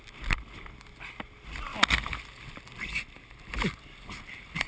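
Inflatable towed tube bouncing over a motorboat's wake: water rushes and sprays against it, broken by about five sharp slaps as it hits the waves.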